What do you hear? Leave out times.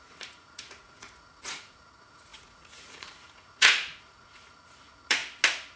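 Plastic shrink wrap being slit and pulled off a cardboard LP record jacket: a run of sharp crackles and snaps.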